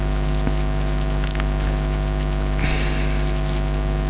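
Steady electrical mains hum on the recording, with a few faint clicks, likely keyboard or mouse, and a brief faint hiss about three seconds in.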